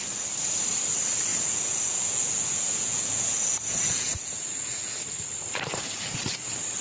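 Insects droning steadily in one continuous high-pitched buzz, with a few brief rustles or footsteps in the undergrowth from about halfway through.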